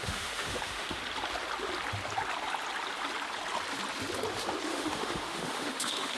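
A small forest creek running, a steady rushing of water, with a few brief crackles of brush and twigs as someone pushes through the undergrowth.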